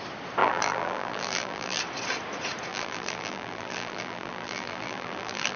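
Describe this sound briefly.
BHK Bushcrafter knife scraping and shaving bark off a wooden stick in short, irregular strokes.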